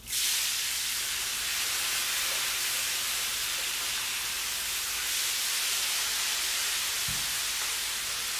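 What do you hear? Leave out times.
Sliced bell peppers and onions, carrying some moisture, dumped into hot grapeseed oil in a steel discada.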